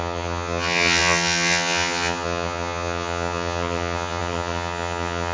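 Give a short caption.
Mobile crane's engine running steadily while it lifts a wrecked truck, with scattered knocks and clanks.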